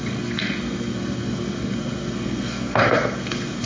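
Steady low hum of room tone, then a sharp knock about three seconds in and a smaller one just before the end, as a glass mason jar of iced coffee is set down on the kitchen counter.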